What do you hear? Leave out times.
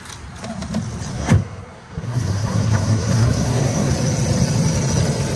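Small-gauge scale locomotive rolling along the miniature track.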